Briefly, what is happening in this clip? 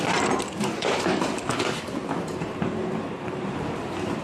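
Workshop handling noise: scattered knocks and clatter as a bar clamp is fetched and handled at a wooden bench.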